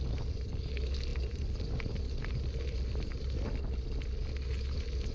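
Bicycle rolling over a gravel track, heard through a camera mounted on the bike: a steady heavy rumble of wind and vibration, with small gravel ticks and rattles scattered throughout.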